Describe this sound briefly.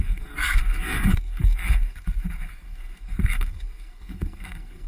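Downhill mountain bike riding fast over a bumpy dirt trail, heard from a rider-mounted camera: a steady rumble of tyres and rattling bike, with many sharp knocks over the bumps.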